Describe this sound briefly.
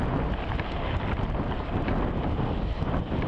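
Wind buffeting the microphone of a camera on a mountain bike racing along a dirt trail, mixed with the rumble of the tyres and many small rattles and clicks from the bike.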